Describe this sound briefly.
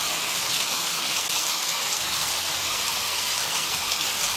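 Steady rain falling: an even hiss with small drop ticks scattered through it.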